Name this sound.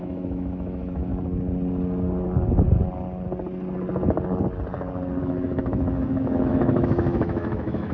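engine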